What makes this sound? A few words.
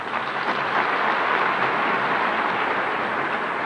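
crowd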